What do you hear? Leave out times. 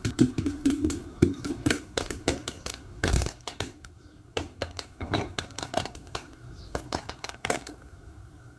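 Popcorn in a hot cast-iron pot crackling and clattering.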